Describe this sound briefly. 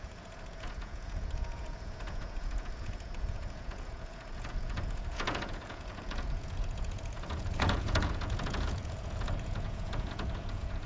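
Recumbent trike rolling along a paved trail: a low rumble of tyres and wind on the microphone with a faint steady whine, broken by several short knocks and rattles from the trike's windshield banging at its bottom mount.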